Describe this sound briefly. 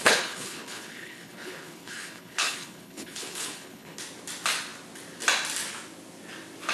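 Forearm crutch tips and feet locked in full hip-knee-ankle-foot orthoses (HKAFO braces) knocking and scuffing on a wooden floor in a slow, laboured gait.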